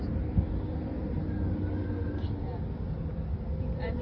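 Steady low rumble of idling school buses, with faint distant voices over it.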